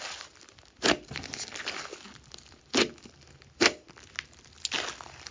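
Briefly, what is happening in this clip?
Hands squeezing, stretching and folding a large glossy slime: irregular sticky squelches and crackles with many sharp clicking pops, broken by a few short quiet pauses.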